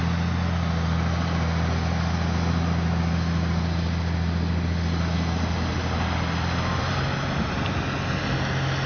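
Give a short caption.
Diesel engine of a Komatsu PC350LC long-reach excavator running while it works its hydraulics to dig soil.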